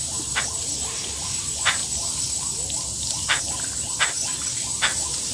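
Birds' beaks tapping on concrete as they peck at scattered corn grains: about six short, sharp taps at irregular intervals over a faint steady background.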